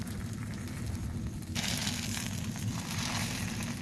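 Paniyaram batter frying in the cavities of a metal paniyaram pan, sizzling steadily as the balls are turned with a skewer. The sizzle grows louder and brighter a little under two seconds in.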